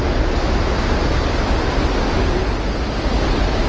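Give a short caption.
Steady rush of sea water and wind on the deck of the ferry Blue Star Patmos under way, over a low rumble.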